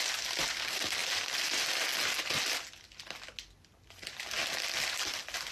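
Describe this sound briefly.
Plastic poly mailer bag crinkling as it is squeezed and pulled at by hand.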